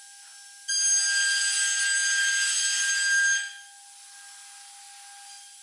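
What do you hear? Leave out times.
CNC router spindle whining steadily at high pitch.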